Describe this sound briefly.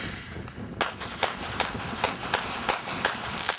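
A Shogun 10-break consumer artillery shell bursting overhead, break after break.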